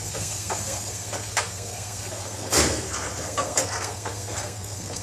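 Breadcrumb-coated chicken pieces deep-frying in hot oil in a fryer basket: a steady sizzle with scattered crackles over a low hum. A single sharper click or knock comes about two and a half seconds in.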